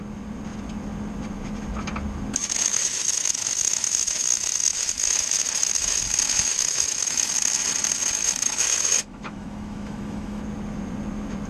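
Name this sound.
welder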